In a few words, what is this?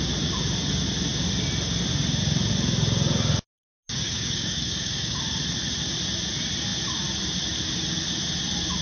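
insects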